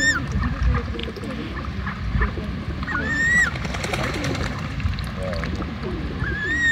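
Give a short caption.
Duck calling.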